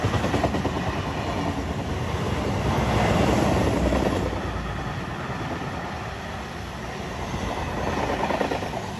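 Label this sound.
freight train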